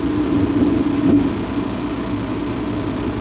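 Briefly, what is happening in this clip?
A steady low rumble, engine-like.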